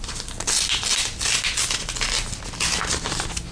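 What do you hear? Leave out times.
Paper envelope being torn open by hand: bursts of paper crinkling and tearing.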